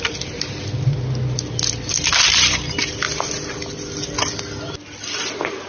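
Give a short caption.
Pineapple crown being twisted off the fruit by hand.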